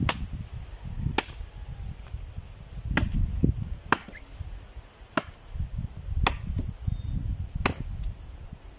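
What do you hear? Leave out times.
Machete chopping a rotting, rain-soaked branch.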